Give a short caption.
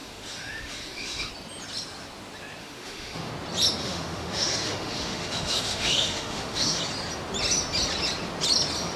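A flock of birds in the treetops, giving many short, high chirps and calls over a steady outdoor hiss.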